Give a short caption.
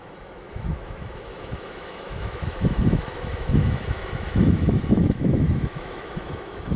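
Wind buffeting the camera's microphone in uneven gusts.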